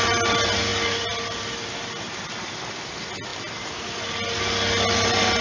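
Pool filter pump's electric motor running with a steady hum, just switched on from the timer's manual setting. A few faint clicks sound over it, and it cuts off suddenly at the very end.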